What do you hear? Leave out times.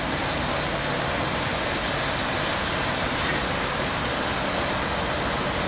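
Diesel shunting locomotive's engine running, a steady low hum with a noisy rumble that grows slowly louder.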